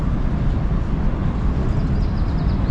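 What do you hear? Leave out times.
Steady low rumbling outdoor background noise.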